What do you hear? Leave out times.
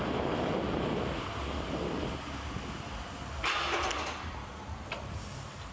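Mountain bike rolling fast through a tiled underpass.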